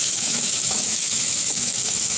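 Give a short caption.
Sliced onions sizzling as they fry in oil in a pressure cooker, stirred with a wooden spatula that scrapes and knocks against the pot now and then.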